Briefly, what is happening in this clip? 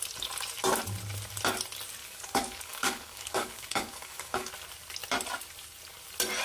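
Egg sizzling as it fries in hot oil in a kadai, while a steel spatula chops it into small pieces. The spatula scrapes and knocks against the pan in irregular strokes over the steady sizzle.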